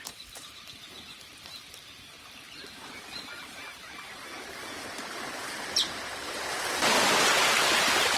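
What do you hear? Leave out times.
Sea water splashing and sloshing in calm shallows, with small waves lapping.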